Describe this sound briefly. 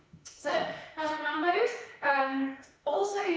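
A woman speaking, in short phrases across the whole stretch.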